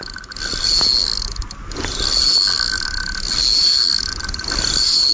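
Daiwa Certate 4000 spinning reel whirring in surges about four times, its gears and drag working while a large, strong-pulling asp is fought on the line.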